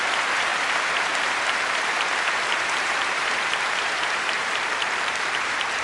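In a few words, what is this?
applause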